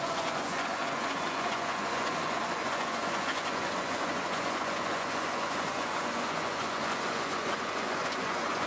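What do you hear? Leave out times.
Farm tractor's engine running steadily while working a rotary tiller through the soil, heard from the cab as an even drone with a constant whine.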